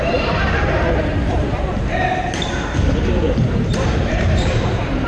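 Badminton rackets hitting a shuttlecock: three sharp cracks in the second half, the first the loudest, over a murmur of indistinct voices echoing in a large gym hall.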